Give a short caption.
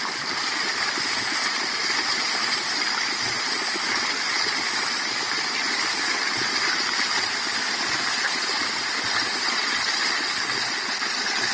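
Geothermal steam vent with steam and gas escaping in a steady rushing hiss, mixed with hot water bubbling and flowing.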